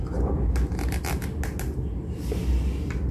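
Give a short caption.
Small hard-plastic toy cups being pulled apart from a nested stack: a quick run of light plastic clicks.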